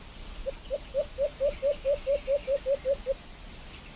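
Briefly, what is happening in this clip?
Animal calls.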